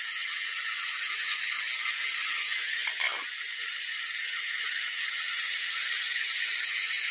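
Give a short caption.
Whole chicken deep-frying in a pot of hot oil.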